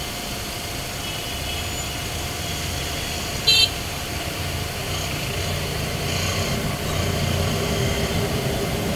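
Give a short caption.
Dense city traffic heard from a moving motorbike: a steady low rumble of engines and road.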